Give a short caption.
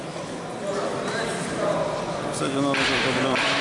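Men's voices calling out and talking while two fighters grapple.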